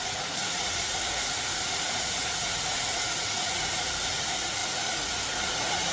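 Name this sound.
CNC router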